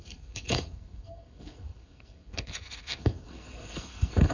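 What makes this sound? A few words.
card pack wrapper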